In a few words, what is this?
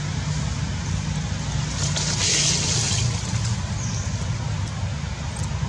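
ambient noise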